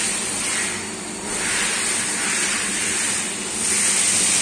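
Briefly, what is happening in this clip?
Coolant hissing and splashing inside a CNC lathe over the machine's steady low hum; the hiss swells and fades several times.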